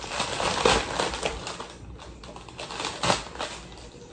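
Plastic packaging crinkling and rustling as it is handled, with small clicks and a couple of louder crackles about a second in and just past three seconds.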